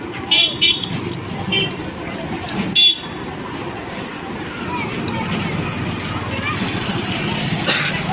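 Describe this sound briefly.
Busy street ambience of background voices and traffic.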